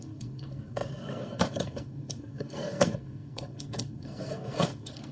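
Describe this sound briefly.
Hands handling a plastic-wrapped cardboard trading card box: scattered faint clicks, taps and scrapes.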